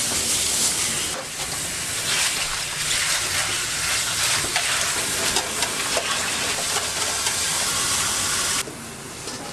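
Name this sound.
cleaver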